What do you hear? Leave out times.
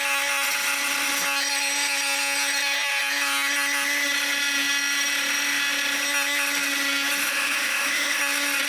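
Bosch oscillating multi-tool running at one steady pitch, its blade cutting into timber as it trims protruding corners flush.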